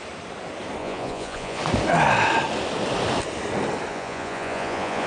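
Small surf waves washing steadily onto a sandy beach, with wind on the microphone. About one and a half seconds in comes a brief, louder whoosh.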